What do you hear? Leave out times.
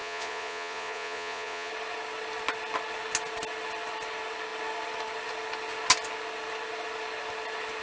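Scattered light clicks and knocks of glued wooden staves being handled and fitted together.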